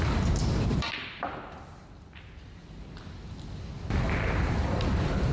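Snooker cue and balls clicking: a sharp click about half a second in, a lighter knock just after, then two more clicks near the end, over a low room hum.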